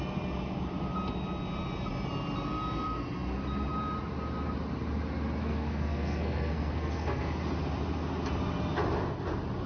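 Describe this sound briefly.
Diesel engines of a Mack LE garbage truck and a wheel loader running.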